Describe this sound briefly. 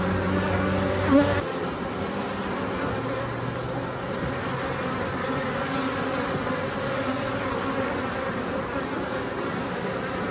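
Honey bees humming steadily over an open hive as its frames are inspected.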